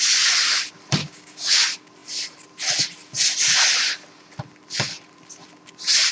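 Spatula strokes scraping and turning crumbly pie-crust dough in a mixing bowl: a series of short rasping strokes, roughly one a second, with a sharp knock against the bowl near one and a half seconds in.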